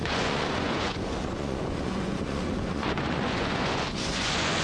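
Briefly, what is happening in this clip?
Heavy wind rushing and buffeting over the microphone of a Kawasaki Z650 motorcycle cruising at highway speed, swelling and easing in gusts.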